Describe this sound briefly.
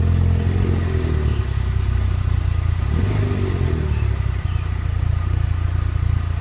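2009 Chevrolet Cobalt SS's turbocharged 2.0-litre four-cylinder idling from cold, heard from behind at the exhaust. The idle note is steady.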